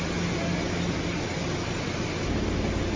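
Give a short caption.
French fries processing line machinery running steadily, a dense mechanical noise with a low hum.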